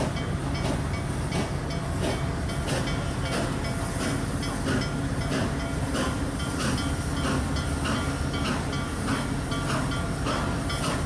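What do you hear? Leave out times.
Nickel Plate Road 765, a 2-8-4 Berkshire steam locomotive, approaching slowly under steam.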